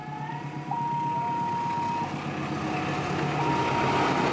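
CC206 diesel-electric locomotive running as it passes close, followed by rising wheel-on-rail noise from the coaches, getting louder toward the end. Over it, a two-tone level-crossing alarm switches steadily between a higher and a lower tone.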